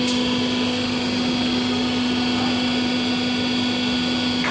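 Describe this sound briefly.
Steady mechanical hum at a constant pitch, like an electric motor or pump running, with a few faint knocks.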